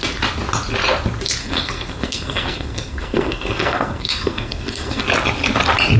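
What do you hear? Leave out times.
A person chewing a mouthful of spaghetti carbonara, faint and irregular wet mouth clicks and smacks.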